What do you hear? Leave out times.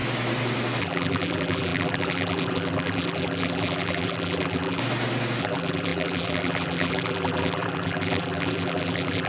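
Whirlpool Heavy Duty Super Capacity top-loading washing machine running with its lid closed: a steady low motor hum under an even wash of noise, without change.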